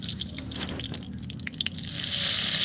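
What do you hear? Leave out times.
Hot oil sizzling hard in a black iron karahi, frying sliced onions.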